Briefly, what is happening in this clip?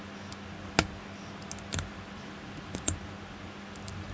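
Small plastic building bricks clicking and snapping as they are pressed together and fitted by hand: irregular sharp clicks, a few of them louder snaps, over a faint steady hum.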